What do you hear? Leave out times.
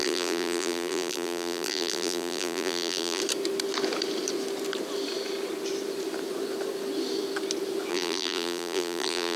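Baseballs smacking into leather gloves as several pairs play catch: a scattering of sharp, irregular pops over a steady hum.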